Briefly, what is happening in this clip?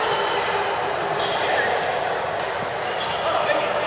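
Racket strikes on shuttlecocks, sharp clicks at irregular intervals, from several badminton courts, over a steady murmur of voices echoing in a large sports hall.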